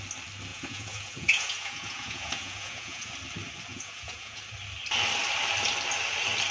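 Battered mutton-fat fritters sizzling in hot rice bran oil in a kadai. The sizzle jumps about one and a half seconds in and grows louder about five seconds in, as more battered pieces are dropped into the oil.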